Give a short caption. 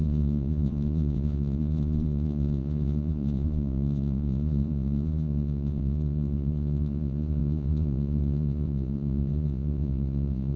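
Jet airliner cabin noise during takeoff and climb-out: the engines and rushing air make a loud, steady low rumble with a faint high whine above it.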